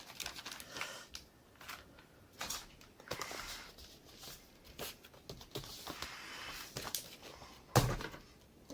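Hands handling PC parts and their cardboard boxes on a cloth mat: scattered light clicks, taps and rustles. A heavier thump comes near the end, then a sharp knock just after it.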